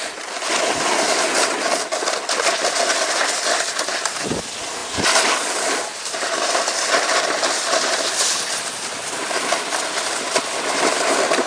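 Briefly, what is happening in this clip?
Snowboard sliding over firm groomed snow.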